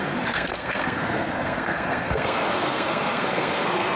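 Steady rush of a river flowing over rocks, with a few short sharp sounds, the loudest just under a second in and another a little past two seconds.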